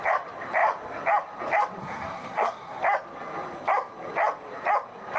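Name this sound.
dog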